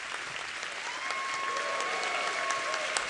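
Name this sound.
applause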